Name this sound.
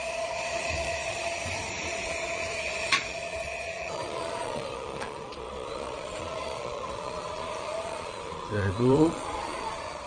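motor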